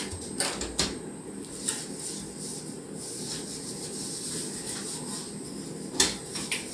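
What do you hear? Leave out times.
Scattered clicks, knocks and clinks of hardware being handled inside an under-counter kitchen cabinet while its doors are fitted.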